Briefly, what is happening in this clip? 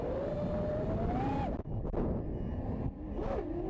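FPV racing quadcopter's brushless motors whining, their pitch rising and falling with the throttle, over wind rush on the onboard camera's microphone.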